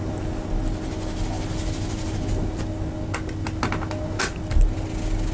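A few light clicks and taps, the loudest about four and a half seconds in, from a paintbrush working in watercolour pans and on a palette while mixing paint, over a faint steady hum.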